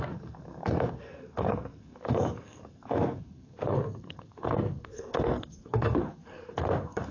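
A hiker's footsteps climbing stone stairs: a steady thud about every three-quarters of a second.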